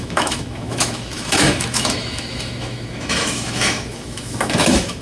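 Plastic clacks and clicks of a Nerf blaster being handled and worked: three sharp knocks, the loudest near the end, with faint rattling between.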